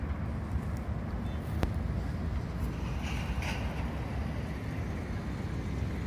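Steady low rumble of road traffic from a nearby road interchange, continuous and even, with a faint tick or two.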